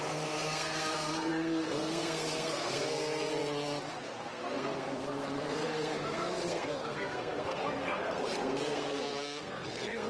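Several motoball motorcycles' engines running and being revved, their pitch holding and then rising and falling, with a brief drop in level about four seconds in.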